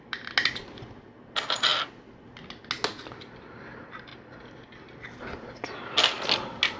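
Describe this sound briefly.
Plastic LEGO bricks clicking and clattering: loose pieces are rummaged through in a pile and snapped onto a baseplate, in irregular sharp clicks.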